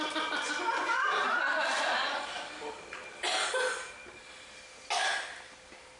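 Laughter: wavering chuckles for about three seconds, followed by two short, sharp vocal bursts near the middle and near the end.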